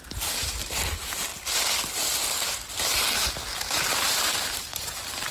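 Loud crunching and rustling noise in uneven surges, starting about half a second in, after a single sharp click.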